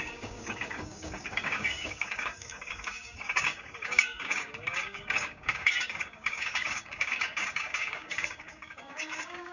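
Fast, uneven ratcheting clicks from a hand-worked borewell pulling rig as rope is paid out through its tripod pulley down into the borewell, growing louder after about two seconds.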